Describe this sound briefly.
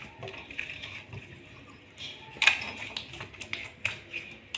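Slime being squished and stretched by hand, giving irregular wet clicks and small pops.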